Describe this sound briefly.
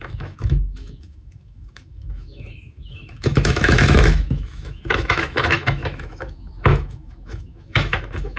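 Tarot cards being handled and shuffled: scattered taps and clicks.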